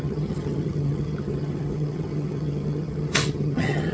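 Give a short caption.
Copper-tipped pressure flaker pressing flakes off the edge of a raw flint point.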